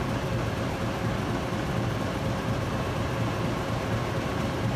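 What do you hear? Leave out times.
Komori Lithrone 29-inch five-colour sheetfed offset press with coater running: a steady mechanical whir with a constant high hum and no change in pace.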